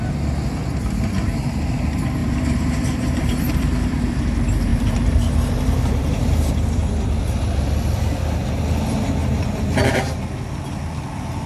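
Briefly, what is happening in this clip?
Diesel engines of a crawler bulldozer and dump trucks running steadily under load.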